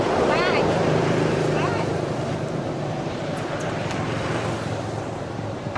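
A steady low motor hum runs under a noisy background. A few short, high warbling calls come near the start and again about two seconds in.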